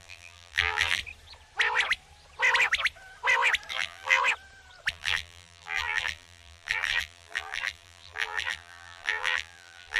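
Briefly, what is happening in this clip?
Common quail calling over and over.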